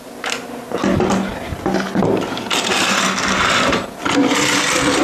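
Metal parallel clamps handled on a wooden workbench: several sharp knocks as they are set down, then two longer stretches of rattling scrape as the clamp jaws are slid along their steel bars.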